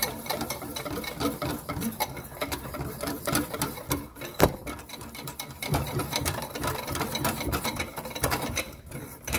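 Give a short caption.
Wire balloon whisk beating dry cornstarch in a ceramic bowl: a fast, continuous scratching and ticking of the wires against the bowl.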